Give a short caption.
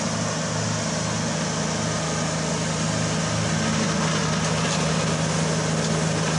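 Kubota compact tractor's diesel engine running steadily under load, driving a rear-mounted rotary mower through tall weeds and brush.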